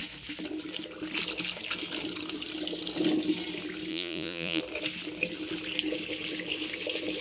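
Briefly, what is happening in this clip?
Tap water running into a ceramic wash basin and splashing at the drain while a scrub pad rubs the bowl.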